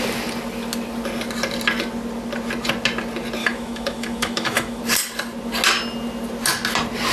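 Bolt of a Bergara BPR17 .308 bolt-action rifle being slid into the action and worked: a run of small metallic clicks and scrapes, with three sharper clacks in the second half.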